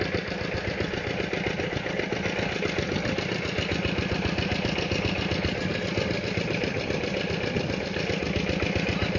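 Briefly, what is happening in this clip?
A small engine running at a steady, unchanging speed, with a fast even pulse.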